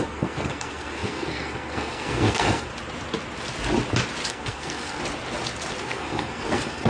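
Plastic wrapping and a cardboard shipping box rustling and crinkling as items are rummaged out of the box, with a few light knocks and a sharper thump near the end.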